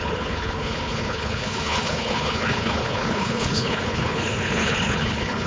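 Mahindra Xylo engine idling steadily, with its EGR modulator unplugged, heard from inside the cabin.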